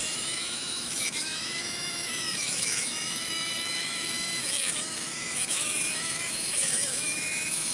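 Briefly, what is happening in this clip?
A fly caught in a spider's web buzzing its wings in struggling bursts.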